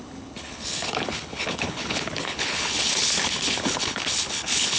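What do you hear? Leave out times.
Paper and card rustling and sliding as a vinyl LP is put back into its paper inner sleeve and jacket.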